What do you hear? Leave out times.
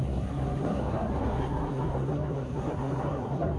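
Wind buffeting the microphone over choppy sea waves.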